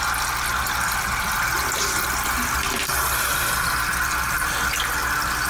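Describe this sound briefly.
Water in a shallow plastic bath tub lapping and dripping as a Savannah monitor lizard moves and is handled in it, over a steady low hum.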